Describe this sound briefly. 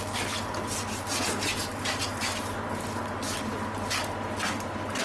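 Spaghetti being tossed and stirred in a frying pan with silicone-tipped tongs: rubbing and scraping with sharp knocks of the tongs against the pan.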